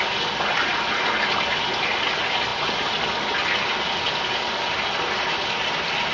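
Water tap running steadily with a continuous even rush.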